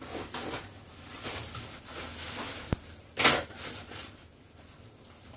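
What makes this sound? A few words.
handling noise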